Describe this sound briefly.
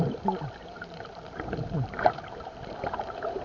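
Underwater sound picked up by a camera in its waterproof housing.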